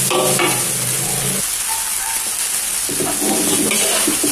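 Spatula scraping and turning rice-vermicelli stir-fry in a metal wok, down to the bottom of the pan, over a steady sizzle of frying. The scraping comes in short strokes, busiest at the start and again in the last second or two.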